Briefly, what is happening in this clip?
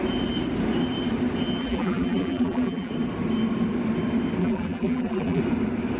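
SKM Trójmiasto EN71 electric multiple unit standing at the platform with a steady low hum from its onboard equipment.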